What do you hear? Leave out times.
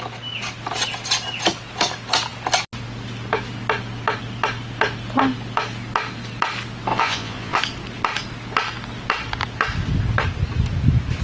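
A curved knife striking and chopping into a green bamboo pole to split it into strips.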